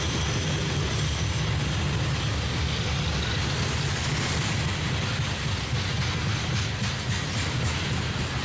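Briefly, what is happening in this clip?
Loaded coal train's open-top coal cars rolling past: a steady, loud rumble of steel wheels on rail.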